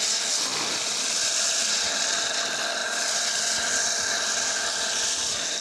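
Water gushing steadily from the open end of a lay-flat hose and splashing onto a paved road, a continuous hiss.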